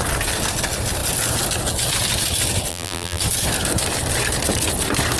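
A shaker bottle of dry chicken rub shaken over raw lobster tails on a foil-lined tray: a dense patter of small ticks, with one sharper click about four and a half seconds in.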